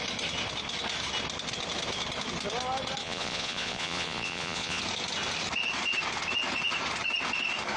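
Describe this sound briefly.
Heavy machinery noise in short cut-together clips.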